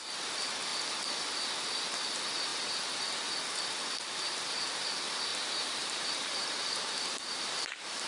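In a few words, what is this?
campfire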